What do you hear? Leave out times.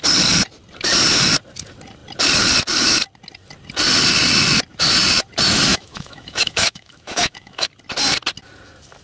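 Battery drill driving a small angle-drill countersink bit, run in about a dozen short bursts as each rivet hole in the steel smokebox shell is countersunk, fast-forwarded so each run is a brief hiss.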